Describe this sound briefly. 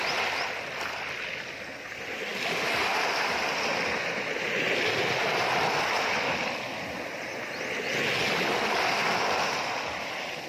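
Small sea waves washing in over a pebble beach.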